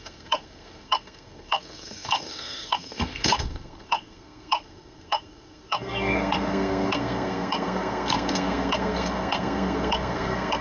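LIFEPAK 15 defibrillator's CPR metronome ticking steadily at about 100 ticks a minute. Each tick is a sharp click with energy in several separate pitch bands, designed to cut through noise. Behind it a replayed background-noise recording plays, faint at first; about five and a half seconds in, a louder steady noise with a low hum comes in.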